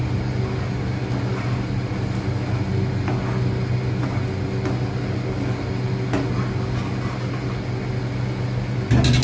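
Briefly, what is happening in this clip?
Portable induction cooktop running, a steady electrical hum with its cooling fan.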